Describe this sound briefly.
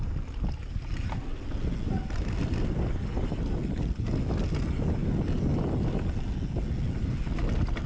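Mountain bike descending a dirt trail at speed: steady rumble of wind on the microphone and tyres on dirt, with frequent knocks and rattles from the bike over the rough ground.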